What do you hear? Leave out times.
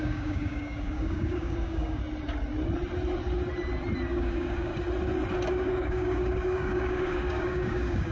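Heavy diesel machinery engine running steadily under a low rumble.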